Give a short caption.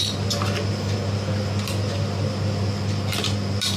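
Hard plastic clicks and taps as the white plastic bed canopy of a 1:16 RC pickup body is handled, pressed on and lifted off.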